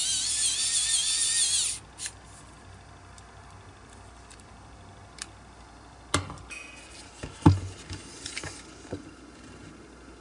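Cordless electric precision screwdriver whirring for about two seconds, its pitch wavering as it turns a tiny screw in a diecast model's metal base. Later come a few sharp knocks and clicks of tools and parts being handled, the loudest about seven seconds in.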